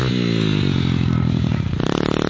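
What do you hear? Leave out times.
Small pit bike engine revving.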